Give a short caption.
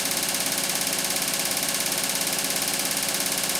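Beko WTK104121W washing machine running steadily: a constant mechanical hum with several fixed tones and no change in level.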